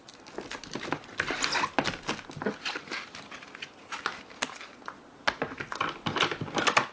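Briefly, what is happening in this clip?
Packing tape being worked onto the mesh-covered lid of a plastic storage box: bursts of ripping and crinkling from tape pulled and pressed down, in irregular spurts with short pauses. A few sharp clicks come from the plastic box being handled.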